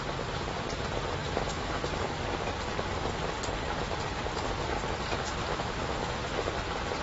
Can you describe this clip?
Soundscapes > Nature
This is the sound of a light rain storm on the Atlantic coast in Castine, Maine. This was recorded during the late evening in mid-July, around 22:00h. The rain is falling onto a wooden porch, and the sound of the water hitting the furniture cushions is predominant. In the background, the rain can be heard falling on other trees and structures in the backyard. Way in the distance, you can hear the slight sound of the ocean, which was relatively calm that night. The mics are the A-10’s onboard pair, in an XY configuration. This was recorded from an open window, about 4 meters above the porch. The weather was cool in the low 20s celsius, humid, still, and raining.